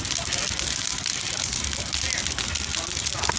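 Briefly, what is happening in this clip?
Large brush-pile bonfire burning, with dense, irregular crackling and popping from the burning sticks over a low, steady rumble.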